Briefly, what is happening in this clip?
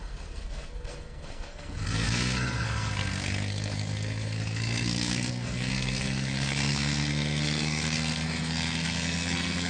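A vehicle engine running.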